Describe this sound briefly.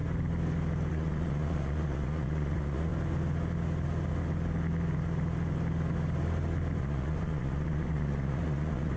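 Single-engine Beechcraft Musketeer's piston engine and propeller running steadily at takeoff power, heard from inside the cockpit, with no change in pitch through the takeoff roll and climb-out. A rattle from the loosely mounted camera is mixed in.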